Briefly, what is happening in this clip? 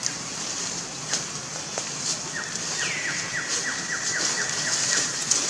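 Forest ambience: a steady high insect hiss.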